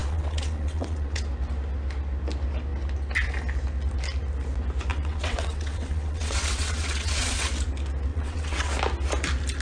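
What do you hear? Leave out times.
Clear plastic packet crinkling and rustling as it is handled.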